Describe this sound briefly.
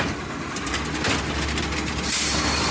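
Natural-gas Peterbilt garbage truck with an Amrep automated side-loader arm running while the hydraulic arm grabs, lifts and dumps green-waste carts.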